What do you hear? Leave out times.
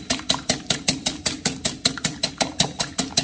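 Wire balloon whisk beating egg whites in a glass bowl.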